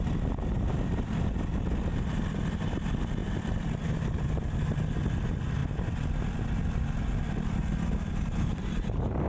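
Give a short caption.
Euro Sport R 110 motorcycle running steadily on the road, its engine mixed with wind and road noise on the microphone.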